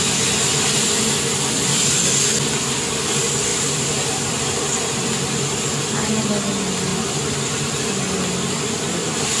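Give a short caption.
Chicken wings and chopped onion sizzling steadily in hot oil in a wok as they are sautéed, a loud, even hiss.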